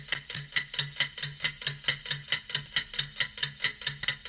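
Clock ticking: fast, even ticks, about four a second, each with a low knock beneath it.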